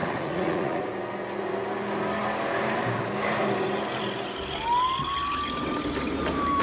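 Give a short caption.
Vehicle engine running.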